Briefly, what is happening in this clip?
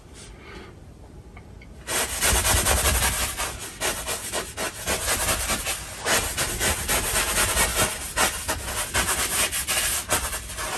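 Stiff bristle brush scrubbing oil paint onto a canvas: fast scratchy strokes in three long runs, with two short pauses between them.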